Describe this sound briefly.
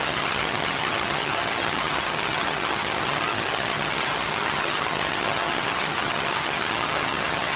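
Steady rain falling on vine leaves at night, an even, unbroken hiss that does not swell or ease.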